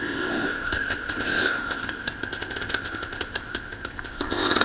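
Dirt bike engine revving in two short blips, then running steadily, as the bike works its way over a fallen log; small clicks and rattles run through it.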